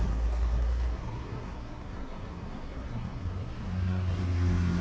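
Low, steady hum of a motor vehicle running, shifting in pitch about a second in and swelling again near the end.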